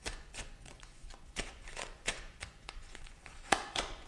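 Tarot cards being shuffled and handled over a table: soft, irregular snaps and taps of card stock, a few a second, with the sharpest tap near the end.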